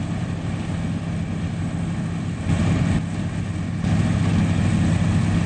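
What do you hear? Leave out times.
Massey Ferguson 310 combine harvester's engine and threshing machinery running steadily under load while harvesting. Its loudness steps up and down a few times.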